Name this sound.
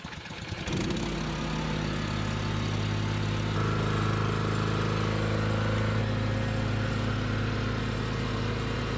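petrol engine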